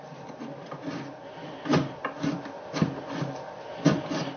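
A handful of short wooden knocks and rubbing as a brass hinge pin is handled and fitted into its hole in a mahogany tool chest, the sharpest knocks about two, three and four seconds in.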